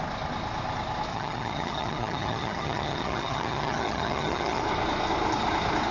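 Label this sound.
truck engine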